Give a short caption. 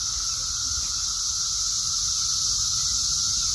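A dense chorus of Brood X periodic cicadas: a continuous, steady high-pitched drone with a weaker lower hum beneath it, unbroken throughout.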